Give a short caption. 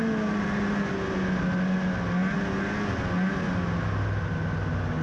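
2000 Ski-Doo Summit 800 snowmobile's twin-cylinder two-stroke engine running while riding.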